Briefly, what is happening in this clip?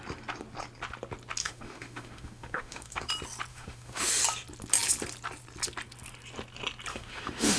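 Close-miked, deliberately loud slurping and chewing of instant ramen noodles by two people, full of wet mouth clicks, with several louder, longer slurps along the way. Chopsticks now and then clink against the ceramic bowls.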